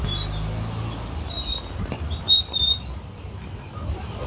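Low, steady rumble of road traffic with an engine hum in the first second, and a few short, high-pitched chirps or squeaks around the middle, which are the loudest sounds.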